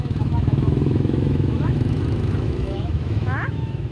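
Motorcycle engine of a tricycle idling close by, running steadily with a fast even pulse. Brief voices rise over it about two seconds in and near the end.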